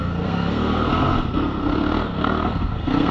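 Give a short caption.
Honda TRX450ER sport ATV's 449 cc single-cylinder four-stroke engine running under throttle, its pitch rising and falling as it revs up and eases off, with clattering knocks from the machine over rough ground.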